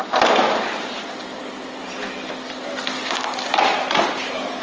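Sharp cracks and crackling as a thin cut sheet is slapped, flexed and pulled off a CNC router bed: two loud cracks, about half a second in and near the end, with smaller clicks between them. A low steady hum runs under them.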